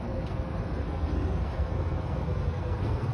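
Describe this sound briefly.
A steady low rumble.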